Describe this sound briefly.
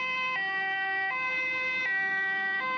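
Siren of a MAN fire engine on an emergency run.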